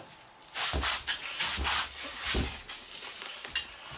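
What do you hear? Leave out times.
Knocks, clanks and dull thuds of a bare car engine being manhandled and shifted by hand on a workshop floor.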